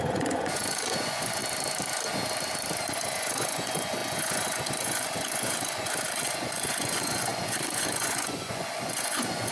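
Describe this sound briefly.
Wood lathe running while a hand-held chisel cuts a spinning wooden blank: a steady motor whine under the scraping noise of the cut, with frequent brief drops as the tool eases off.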